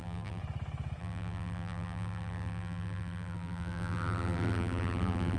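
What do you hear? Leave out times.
Honda RTL four-stroke single-cylinder trials motorcycle running at close range, mostly at a low steady idle.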